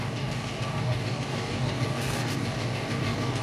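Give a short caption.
1966 Ford Mustang coupe's factory V8 running as the car drives slowly toward the listener.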